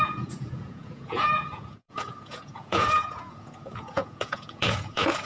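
A chicken clucking in short calls about every second and a half. In the second half, sharp knocks of a hammer breaking clay brick into pieces.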